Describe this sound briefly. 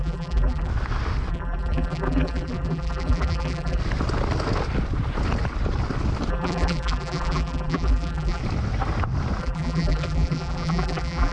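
Mountain bike descending a trail: wind buffeting the microphone, with tyres rolling over rock and dirt and the bike clattering in many short knocks.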